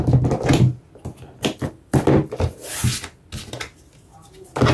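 Paper and a roll of double-sided tape being handled on a craft table: a string of short rustles, taps and scrapes, with a longer hissing rustle of about half a second around three seconds in.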